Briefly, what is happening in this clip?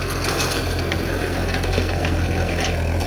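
Diesel engine of heavy earthmoving equipment running continuously, swelling several times under load, with a few sharp knocks.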